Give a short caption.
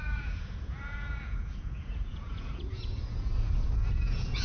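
An Australian raven calling.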